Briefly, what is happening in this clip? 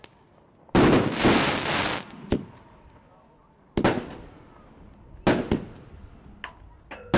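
Royal Fireworks 'Ano's Big Box' multi-shot firework cake firing. A few dense bursts of shots open it.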